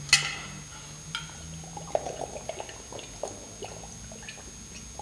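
A man drinks from a water flask, gulping and sloshing as he drains the last of the water, with a sharp click just after the start.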